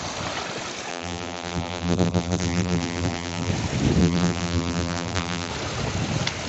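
Shallow stream rushing and splashing over rocks in small rapids: a steady rushing noise that swells a little about one and a half seconds in.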